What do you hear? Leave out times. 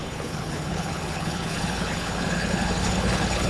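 Engine of an old open-top GAZ-69 jeep running as it drives up and comes to a stop.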